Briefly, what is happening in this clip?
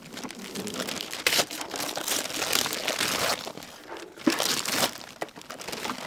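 Gift wrapping being torn open and crumpled in bouts as a present is unwrapped.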